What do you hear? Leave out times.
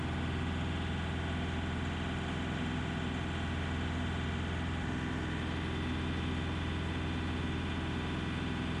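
John Deere 2038R compact tractor's three-cylinder diesel engine running with the rear PTO engaged, driving a Frontier WC1105 wood chipper with no wood being fed.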